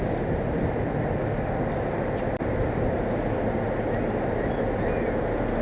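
Steady low rumble of a large ocean-going bulk freighter's engine as the ship passes close by.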